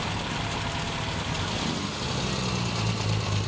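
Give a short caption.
Triumph TR6's straight-six engine idling with a steady low note, its revs rising and falling a few times.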